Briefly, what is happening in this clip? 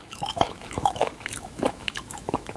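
Close-miked chewing of raw spoon worm (gaebul) slices.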